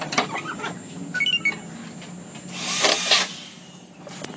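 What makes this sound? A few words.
drill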